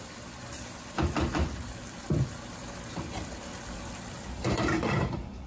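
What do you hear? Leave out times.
Cookware clanking on a gas stove: a glass lid set on a stainless-steel sauté pan and a black frying pan set down on the burner grates, a dozen or so knocks and clatters, some in quick runs.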